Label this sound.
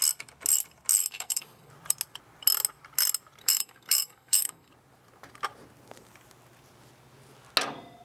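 ratchet wrench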